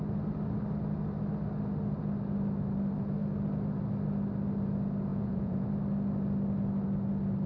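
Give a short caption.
A Spitfire's V12 piston engine heard from inside the cockpit, a loud steady drone through the approach and landing.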